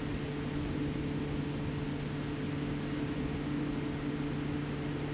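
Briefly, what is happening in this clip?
Yamaha outboard motor driving a boat at speed, a steady engine note under loud rushing wind and water noise.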